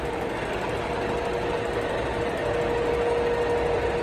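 TOS FA4V vertical milling machine running, a steady mechanical whir with a constant whining tone that gets a little louder about halfway through.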